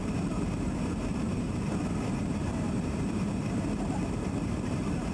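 Jet airliner's turbofan engine and airflow noise, heard from inside the cabin at a window seat over the wing, a steady low rumble with hiss during the descent to land.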